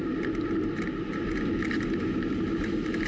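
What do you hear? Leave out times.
Steady rush of wind and road noise from a road bike being ridden along a city street, picked up by a camera mounted on the bike, mostly a low rumble with an even level throughout.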